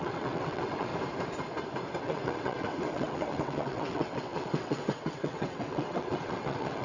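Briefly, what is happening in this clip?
Freight train of open gondola wagons rolling past: a steady loud rumble of steel wheels on rail, with rapid clickety-clack of wheels over rail joints.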